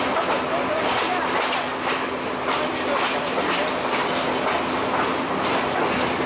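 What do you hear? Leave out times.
Train wheels clattering over rail joints, heard from an open observation car, under a steady low hum.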